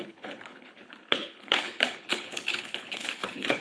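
A cardboard advent calendar door being pried open by fingers: a rapid, irregular run of sharp clicks and snaps of card, loudest a little past the first second.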